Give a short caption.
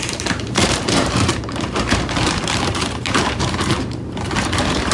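Clear plastic packaging bag crinkling in irregular bursts as a small plastic toy crate is worked out of it.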